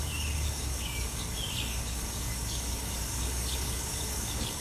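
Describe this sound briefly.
Outdoor ambience: small birds chirping here and there over a steady hiss and low rumble.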